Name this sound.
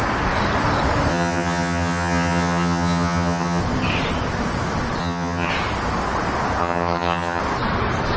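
traffic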